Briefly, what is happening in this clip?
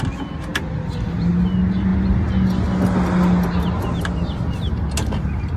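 Scattered light clicks and clinks of hands and tools working at a car battery's terminals and hold-down while a new battery is fitted, over a steady low rumble.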